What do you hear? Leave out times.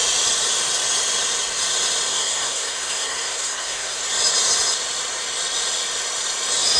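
Air-acetylene torch with a size 5 tip burning steadily with a loud hiss and a thin, high whistle, its flame heating an aluminum evaporator coil for a solder repair.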